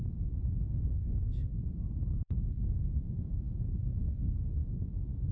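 Loud, steady low rumbling noise that cuts out completely for an instant a little before halfway through, with a faint brief high sound about one and a half seconds in.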